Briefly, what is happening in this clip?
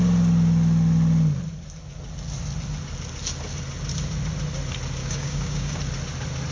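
Jeep Grand Cherokee engine pulling hard through mud, revved up and down in several rising and falling surges.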